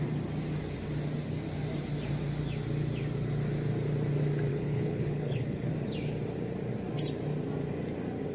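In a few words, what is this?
birds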